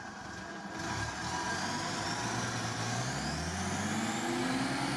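UAZ off-roader's engine revving under load as it pulls itself through a deep mud rut with one wheel in the air. The engine gets louder about a second in and climbs steadily in pitch over the last couple of seconds.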